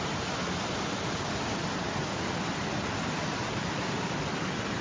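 Loud, steady rushing of the Bishnumati River in spate, its muddy floodwater churning through rapids after days of continuous rain.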